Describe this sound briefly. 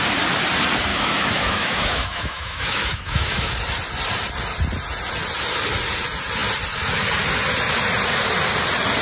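Steady rush of a waterfall: water pouring over rock ledges and falling into a pool below.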